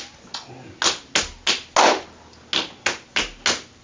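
Fists slapping into open palms, counting out rock-paper-scissors: about ten sharp smacks in uneven runs.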